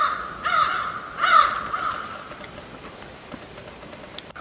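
A crow cawing four times in quick succession, each caw falling in pitch.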